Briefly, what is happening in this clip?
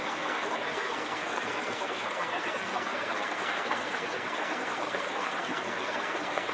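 Steady, even background hiss with no distinct events: room tone.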